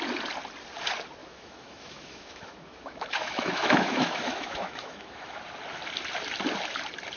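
Water splashing and sloshing around legs wading through a shallow, knee-deep stream, coming in three surges with the loudest about three and a half seconds in.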